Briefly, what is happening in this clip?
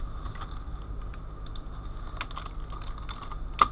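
Computer keyboard keys clicking as a command is typed.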